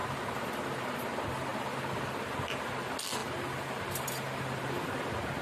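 A steady low hum, like a running fan, under a few light clicks of handling. The sharpest click, about three seconds in, fits the metal coin being set down on the tiled floor.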